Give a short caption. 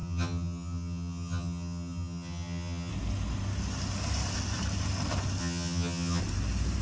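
Heavy diesel engines of a Shacman dump truck and a wheel loader running and revving unevenly as they work, with a few sharp clanks.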